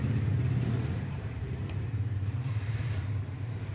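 Steady low mechanical rumble, like a vehicle engine or traffic running nearby. A light click a little under two seconds in, then a brief rustle.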